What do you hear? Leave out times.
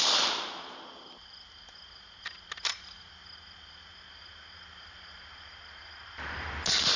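Sharp cracks of a Pepperball VKS compressed-air launcher firing Grimburg JUL glass-breaker rounds and the rounds smashing into a storm window.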